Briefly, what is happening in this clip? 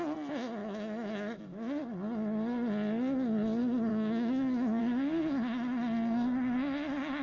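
Off-road rally buggy's engine revving hard under load on a steep dirt climb, its pitch rising and falling over and over with the throttle.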